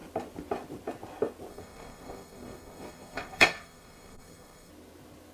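A knife sawing through the crusty top of a panettone while a metal fork holds it: a quick run of short scratchy strokes, then slower ones, with one sharper click of metal a little after three and a half seconds in.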